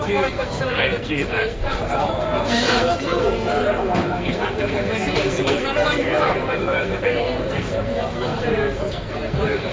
cafe ambience on a sunday morning in autumn.